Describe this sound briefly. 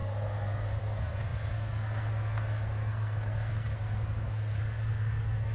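Wind rushing over the microphone while cycling.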